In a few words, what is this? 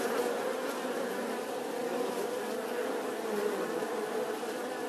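bee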